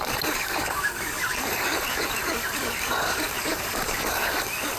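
Baitcasting reel being cranked hard, with uneven scratchy strokes from the turning handle and a sharp click about half a second in. The reel is under load from a hooked snakehead being hauled in through thick grass.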